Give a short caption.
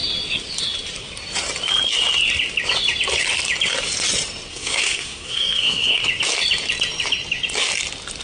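Footsteps crunching and rustling through dry leaf litter on a forest floor.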